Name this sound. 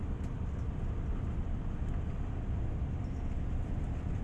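vehicle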